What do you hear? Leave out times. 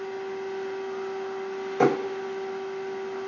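Taig CNC lathe's stepper-driven axis making a steady hum.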